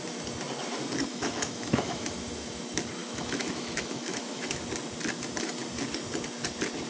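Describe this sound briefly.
Allen wrench turning in the small mounting screws of a Walbro carburetor, loosening them: light, irregular metallic clicks and ticks, with a faint steady hum underneath.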